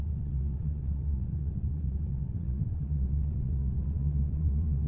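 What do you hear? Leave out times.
Cabin noise of an Airbus A330-300 with Rolls-Royce Trent 700 engines on its takeoff roll: a loud, steady rumble of engines and runway.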